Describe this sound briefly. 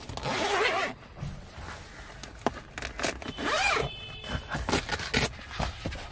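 Hand handling the leather rear seat and pulling down the fold-out rear centre armrest: rustling and scraping with a string of short clicks and knocks.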